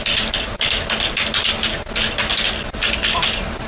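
Typing on a computer keyboard: quick runs of light key clicks in short bursts, with brief pauses between words.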